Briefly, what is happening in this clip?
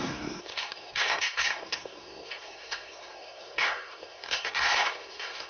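Irregular knocks and clanks of metal on a sheet-steel box as it is tapped and worked with clamps and a steel bar, the thin steel ringing on after several of the hits.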